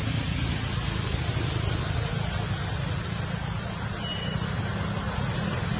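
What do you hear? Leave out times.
Steady low rumble with an even hiss over it, like wind buffeting an outdoor microphone or distant traffic.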